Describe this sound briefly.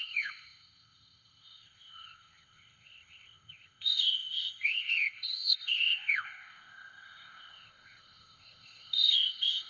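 Oriental magpie-robin singing.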